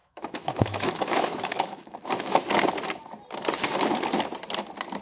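Plastic blister packaging of a carded toy-truck set crackling and rustling as it is picked up and handled, in two long stretches of dense crackle with a short break between them.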